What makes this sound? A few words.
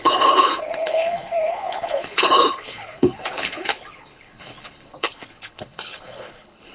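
cutlery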